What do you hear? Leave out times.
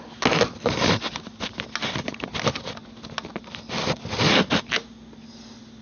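Handling noise from a phone being set up to record.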